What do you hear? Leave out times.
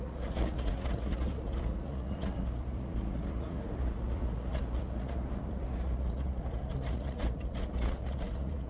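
Ride noise from a bicycle rolling over city streets: a steady rumble of wind on the microphone and tyre noise, with scattered sharp clicks and rattles from bumps. Vehicle traffic is in the background.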